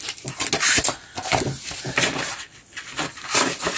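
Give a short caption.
Paper sheets and clear plastic packaging being handled: irregular rustling and crinkling.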